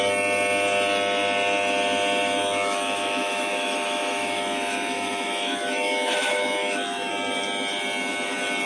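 A VK Professional mains-powered electric hair trimmer running with a steady buzz, with a brief rasp about six seconds in.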